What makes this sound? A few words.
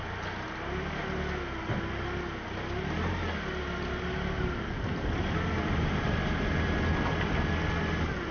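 engine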